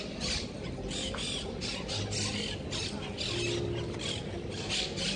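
Footsteps scuffing on stone paving, about two a second, over a steady low rumble of outdoor ambience.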